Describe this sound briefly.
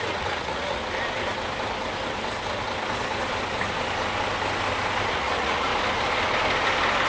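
Bus engine running as the bus draws near and goes by.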